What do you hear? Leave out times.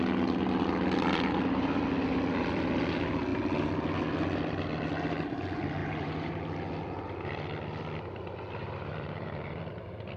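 A Sopwith Camel's original 160 hp Gnome nine-cylinder rotary engine and propeller in flight. The engine note steps and breaks in and out repeatedly, the way a rotary's power is worked by cutting the ignition.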